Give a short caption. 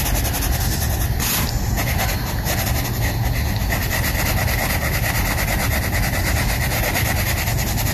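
Coloured pencil shading on paper: a steady scratchy rubbing, with a few sharp clicks scattered through.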